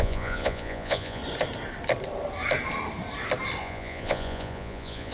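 Front brake lever of a Suzuki GSX-R250 being pumped by hand after a pad change, clicking sharply about ten times, roughly every half second and slower toward the end. The pumping pushes the caliper pistons back out to bring the new pads up against the disc until the lever has bite.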